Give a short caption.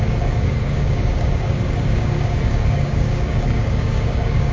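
John Deere 9300 four-wheel-drive tractor's diesel engine running steadily under load, heard from inside the cab, while pulling a 2700 mulch ripper about 12 inches deep.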